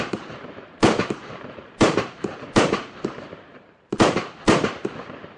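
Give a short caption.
Klasek 'Fireworks show 300' cake, a 300-shot, 25 mm calibre consumer fireworks battery, firing shot after shot.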